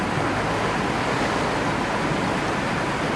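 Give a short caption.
Strong wind: a steady, even rushing noise with no let-up.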